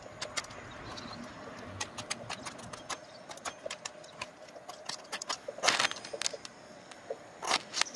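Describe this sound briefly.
The squared edge of a metal spoon scraped again and again down a ferrocerium fire-starter rod to throw sparks onto tissue tinder.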